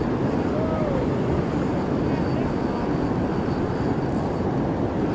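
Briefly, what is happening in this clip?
Steady rushing of river water flowing out below a dam.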